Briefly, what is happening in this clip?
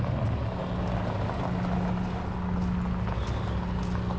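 2017 Ford F350 Super Duty pickup's engine idling steadily, with footsteps crunching on gravel at times.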